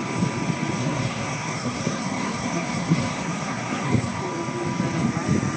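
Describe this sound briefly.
Sikorsky MH-60 Jayhawk helicopter's turbines running on the ground before take-off, giving a steady whine of several held tones.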